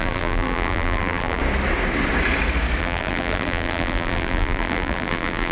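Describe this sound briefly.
Steady wind rumble on the microphone of a moving camera, mixed with the hiss of rolling along wet pavement.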